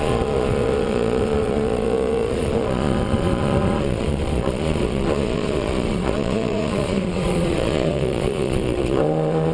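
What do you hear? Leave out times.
Race car engine heard from inside the cockpit on a flying lap.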